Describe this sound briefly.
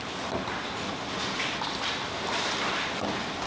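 Wire whisk beating a liquid mixture in a stainless steel bowl, swishing and clinking against the metal.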